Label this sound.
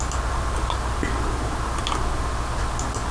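computer mouse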